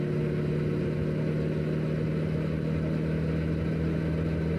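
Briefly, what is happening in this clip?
Exhaust of a Kawasaki Z900RS's 948 cc inline-four on its stock exhaust, cruising under light throttle with the pitch slowly rising.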